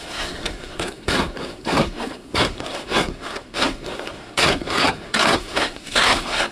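Snow shovel scraping and scooping snow in a quick run of strokes, about two a second, louder in the second half.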